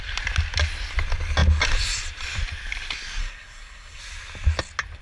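Ice hockey skates scraping and carving on the ice, with a swell of scraping hiss about one and a half seconds in and several sharp clacks of sticks and pucks on the ice. Wind rumbles steadily on the skating player's microphone.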